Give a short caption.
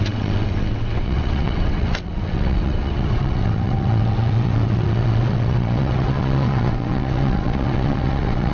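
A car driving through traffic: a steady low engine and road hum.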